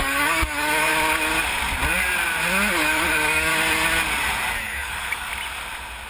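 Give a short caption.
Motocross bike engine revving hard on the track, the pitch climbing and dropping again and again as the rider shifts, with brief easings of the throttle. A steady low wind rumble sits on the microphone.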